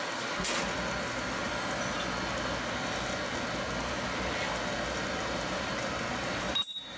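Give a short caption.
Beckett AFG oil burner running steadily with its blower and fuel pump turning while the pump is bled of air.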